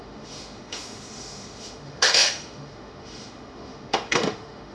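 Dishes and kitchen utensils clattering. There is a loud clatter lasting about half a second about two seconds in, then two sharp clinks in quick succession near the end.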